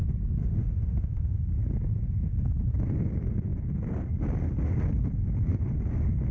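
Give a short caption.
Freefall wind buffeting the skydiving camera's microphone.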